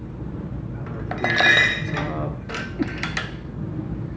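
Metal-on-metal clanking from a Saab 900 engine swinging on a hydraulic engine hoist as it is worked into the engine bay. A loud ringing clink and scrape comes about one and a half seconds in, then several sharper clicks around three seconds.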